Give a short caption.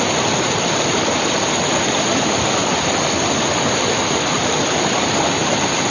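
Small mountain stream running over rocks, a steady rush of water.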